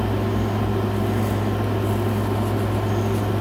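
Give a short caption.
A steady low electrical or mechanical hum over an even background noise. A few faint brief scratches of a pencil on paper come now and then.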